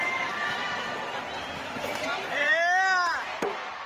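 Badminton arena crowd noise, with many spectators' voices. Near the end one high voice gives a loud, long shout that rises and falls, followed by one sharp knock.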